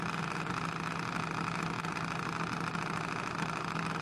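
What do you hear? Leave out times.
Junior dragster engine idling steadily.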